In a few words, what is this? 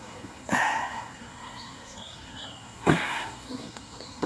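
handling noise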